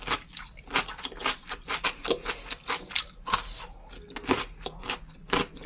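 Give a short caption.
Close-miked crunchy chewing of raw carrot: wet, irregular crunches and crackles that go on without a break.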